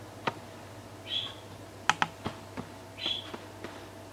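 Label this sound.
clicks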